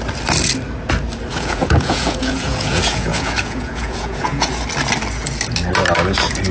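Small metal carburetor parts being handled and dropped into a metal magnetic parts tray: scattered clinks, clicks and scrapes, coming thick and fast near the end.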